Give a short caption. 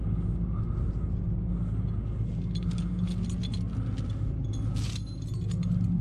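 A truck engine running steadily.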